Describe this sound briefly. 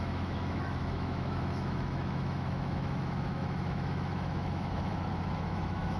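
Diesel railcar running under power, a steady low engine drone heard from inside the carriage along with running noise on the rails.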